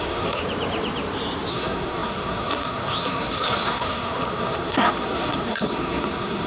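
Outdoor field ambience with insects buzzing, broken by a sharp click about four and a half seconds in and a smaller one just under a second later.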